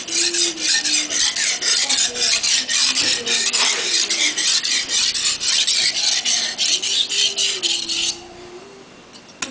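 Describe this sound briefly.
Steel chef's knife blade being stroked back and forth on a wet whetstone.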